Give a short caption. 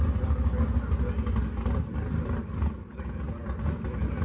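Drag-race Chevrolet S-10 pickup engine.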